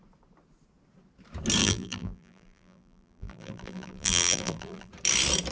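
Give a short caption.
Ratchet handle clicking as it turns the forcing screw of a gear puller and bearing splitter, pulling a carrier bearing off a differential carrier.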